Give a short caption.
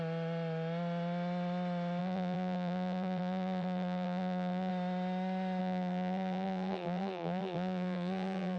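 Gas chainsaw with a long bar running at full throttle while cutting into a tree stump, its engine note dipping in pitch several times as the chain bites into the wood.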